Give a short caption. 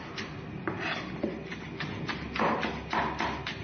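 Chef's knife slicing a green bell pepper into strips.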